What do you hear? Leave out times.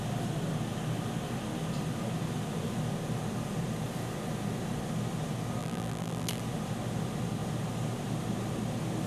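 Cabin noise inside a JR Central 313-series electric train, a steady low rumble as it slows and stops at the platform.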